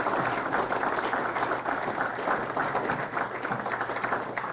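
An audience applauding: many hands clapping at a steady level.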